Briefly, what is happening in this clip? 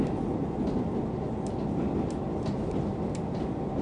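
KiHa 40 diesel railcar running along the line, heard from inside the car: steady rumble with frequent clicks of the wheels over the rail joints.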